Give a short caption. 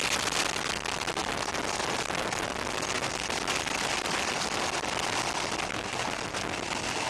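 Motorcycle engine running at a steady cruise under loud wind and road rush, the pitch drifting gently up and down. The sound is harsh, recorded a little too loud on the on-board camera.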